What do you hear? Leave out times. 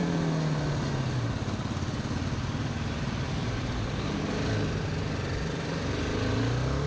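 BMW G310R's single-cylinder engine under way.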